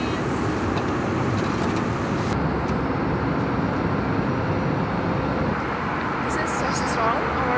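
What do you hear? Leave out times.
Steady cabin noise of an Airbus A320 airliner in cruise, with faint voices now and then.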